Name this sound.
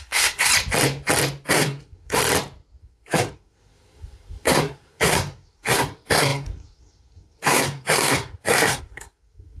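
power drill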